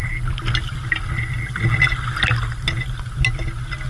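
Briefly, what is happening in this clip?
Water heard through a GoPro's waterproof housing as the camera is lowered into the sea: a steady low rumble and gurgling.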